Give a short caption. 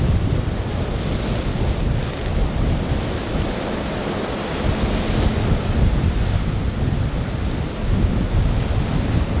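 Strong wind buffeting the microphone over rough, breaking sea waves, rising and easing with the gusts.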